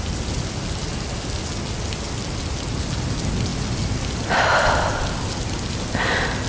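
Steady rain falling, as a soft background hiss. About two-thirds of the way in, a woman gives a soft breathy sigh close to the microphone, and takes a shorter breath near the end.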